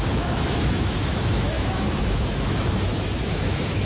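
Waterfall close by: a loud, steady rush of water plunging into a pool and churning.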